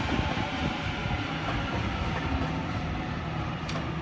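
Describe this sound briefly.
Sydney Trains Waratah double-deck electric train passing.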